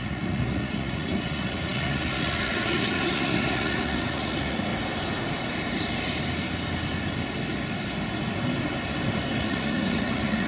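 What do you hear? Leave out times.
Diesel-electric locomotive of class 060-DA (LDE2100) with a Sulzer diesel engine, running steadily under load as it hauls a freight train. The engine grows slowly louder as the train approaches.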